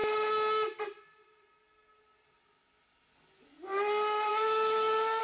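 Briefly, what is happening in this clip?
Steam locomotive whistle, most likely Norfolk & Western 4-8-0 No. 475's, sounding a series of long and short blasts on one steady pitch. Before the first blast there is a brief stretch of steady running noise from the moving train.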